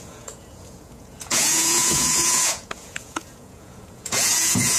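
Cordless drill running in two steady bursts of a little over a second each, the first about one and a half seconds in and the second about four seconds in, as holes are drilled for mounting a shelf bracket to a bathroom wall.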